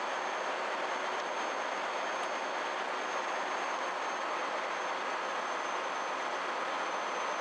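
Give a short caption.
Steady running noise in a heavy truck's cab with the diesel engine held at about 1000 rpm while the air compressor builds brake pressure toward the governor cut-out and air-dryer purge.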